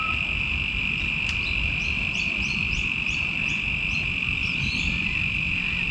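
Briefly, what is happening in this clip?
Steady, high-pitched chorus of crickets.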